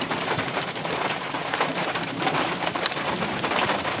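Rain pattering: a steady hiss dotted with many small ticks of drops.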